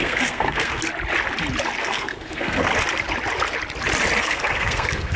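Swimming-pool water splashing and lapping around people floating and paddling slowly, an uneven run of many small splashes.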